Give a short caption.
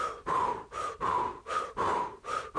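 Rapid, evenly paced, powerful breathing through the mouth: a woman's Kundalini yoga pranayama, each breath pushed out hard from the navel as the arms press out to the sides.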